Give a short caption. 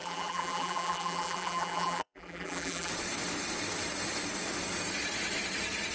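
Metal lathe cutting a spinning metal workpiece: the tool bit scraping the metal gives a dense hiss with steady high-pitched whining tones.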